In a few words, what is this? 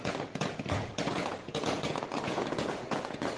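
fireworks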